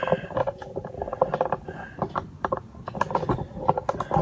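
Steel welding cart being moved and turned around by hand, with irregular clattering and knocking throughout.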